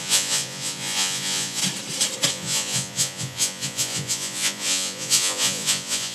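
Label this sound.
paper towel wiping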